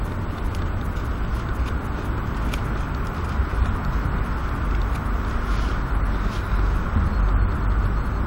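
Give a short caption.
Fixed-blade bushcraft knife whittling wood.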